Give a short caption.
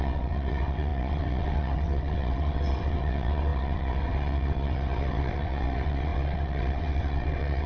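MARTA rapid-transit railcar running at speed, heard from inside the car: a steady low rumble with a constant hum-like tone over it.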